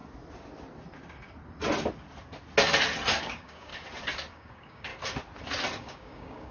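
Rusty steel Model A chassis frame being lowered onto the front axle and leaf spring: a burst of metal clattering and scraping about two and a half seconds in, several lighter knocks, and a sharp ringing clank near the end.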